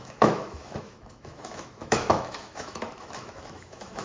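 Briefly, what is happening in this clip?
Cardboard cereal box being opened: a few sharp snaps and tearing of the glued flaps.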